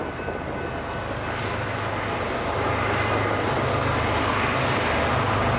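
Diesel locomotive of an approaching train: a steady low engine drone that grows gradually louder.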